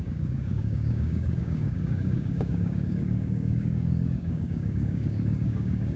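Low, steady rumble of an engine running, a little louder from about half a second in.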